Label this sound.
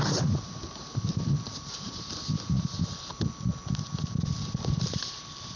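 handling noise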